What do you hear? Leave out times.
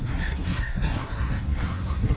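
Wind buffeting the microphone with a steady low rumble.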